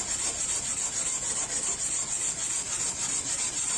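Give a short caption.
Steel tanto blade scraping back and forth on a wet whetstone, a steady gritty rasp of quick strokes, as the tip and yokote ridge are ground to shape.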